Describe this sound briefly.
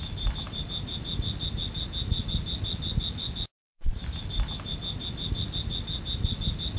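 A looped background recording of insects chirring in a steady high trill.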